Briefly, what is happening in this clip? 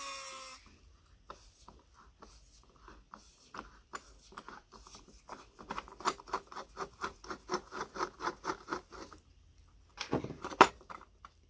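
A screwdriver clicks and scrapes against rivets on the enamelled steel wick holder of a Haller kerosene stove.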